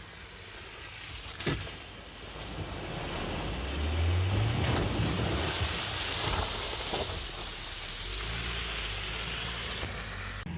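New Land Rover Defender driving through a muddy water splash: water sloshing and spraying around the wheels while the engine climbs in revs about three and a half seconds in, with two sharp knocks. Near the end, the engine runs steadily as the Defender crawls up a rutted bank.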